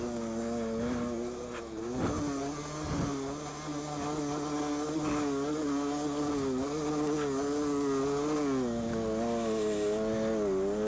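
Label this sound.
motorcycle engine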